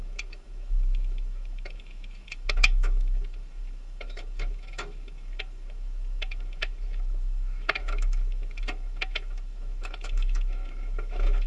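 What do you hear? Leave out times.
Race car heard from its onboard camera as it slows and rolls to a stop.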